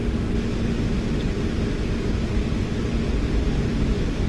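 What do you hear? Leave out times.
Steady low hum and hiss of background noise, unchanging throughout, with no distinct events.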